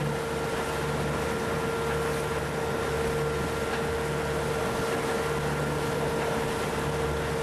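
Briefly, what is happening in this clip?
Inboard diesel engine of a Beneteau Oceanis 45 sailing yacht running steadily under way.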